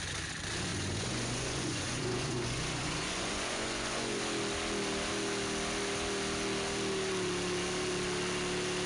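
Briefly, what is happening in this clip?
S&S stroker Harley-Davidson V-twin on a chopper rumbling low.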